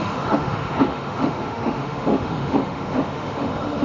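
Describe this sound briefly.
Steam-hauled passenger train passing and pulling away.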